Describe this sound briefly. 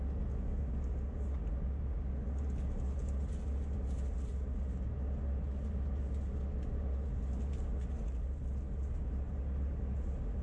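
Steady low rumble inside an Airbus A380 cabin as the airliner taxis with its engines at idle.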